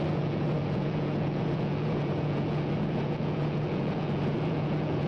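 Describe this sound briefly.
Claas Lexion combine harvester running steadily at working speed while unloading corn through its unloading auger into a grain cart alongside: a loud, even mechanical drone with a strong steady low hum.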